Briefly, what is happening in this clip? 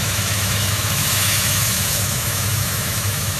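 Green beans and pork sizzling in a pot.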